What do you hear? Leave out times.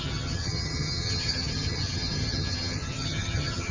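Electric hair trimmer buzzing steadily as it edges the hairline at the temple and sideburn.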